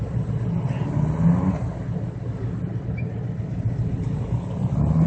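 Engine of a Honda Civic converted into an off-road buggy, running as it drives, revving up briefly about a second in and again near the end.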